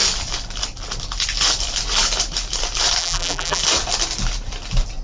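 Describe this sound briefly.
A foil trading-card pack wrapper crinkling and crackling as it is torn open by hand.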